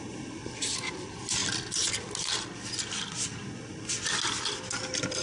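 Hands handling a Parrot Anafi drone and its accessories: an irregular run of small plastic clicks and rustles, starting about a second in.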